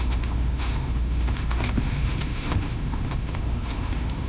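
Light, irregular clicks and taps of hands and fingernails handling trading cards and a foil card-pack wrapper.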